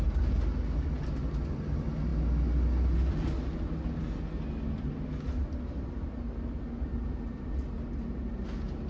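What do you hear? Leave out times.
Interior running noise of a 2008 MAN 16.240 Designline diesel bus on the move: a low engine rumble that swells and eases as the bus accelerates and slows, with a whine from the drivetrain that rises and falls in pitch with road speed.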